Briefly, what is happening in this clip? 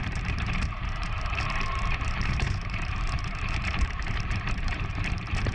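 Large electric RC 4x4 truck driving through snow, heard from a camera mounted on the truck.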